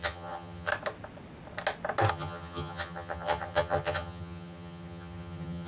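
A run of small, irregular clicks and taps from fingers handling the tiny plastic and metal parts of a 1/18 diecast truck cab at its open door, working the seat armrest. The clicking stops about four seconds in.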